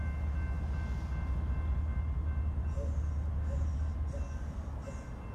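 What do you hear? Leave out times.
BNSF freight train's diesel locomotives approaching and passing with a steady low rumble.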